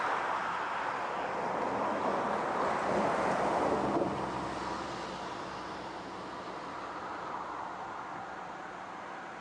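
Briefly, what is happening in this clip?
Road traffic at night: cars passing one after another, each a swelling and fading rush of engine and tyre noise.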